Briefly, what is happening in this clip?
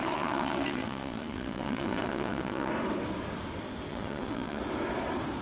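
Jet engines of a jetBlue Airbus A320-family airliner at climb thrust after takeoff, a steady roar that fades slowly as the aircraft climbs away.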